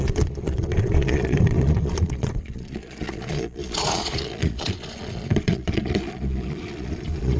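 Plastic Lego toy vehicles pushed by hand along a toy road track close to the microphone: wheels scraping and rumbling, with many irregular clicks and knocks from handling.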